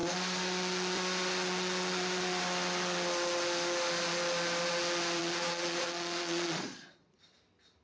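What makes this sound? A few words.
blender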